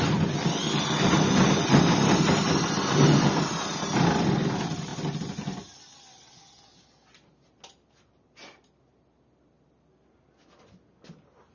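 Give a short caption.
Electric drill driving a Hole Dozer hole saw through the plastic and foam wall of an ice chest.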